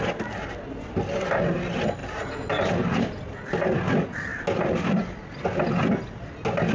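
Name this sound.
ladle in pot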